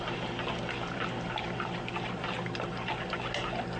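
Beetroot juice being poured into a pot of broth that is nearly at the boil, a steady trickle over fine bubbling with many small crackles.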